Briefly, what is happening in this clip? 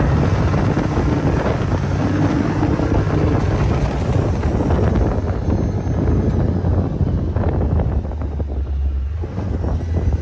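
Can-Am Maverick 1000 side-by-side's V-twin engine running as it is driven over sand dunes, heard from inside the open cab with wind buffeting the microphone.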